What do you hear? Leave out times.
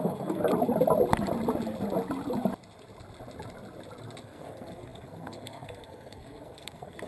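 Underwater: a scuba diver's exhaled regulator bubbles rushing past in two long bursts.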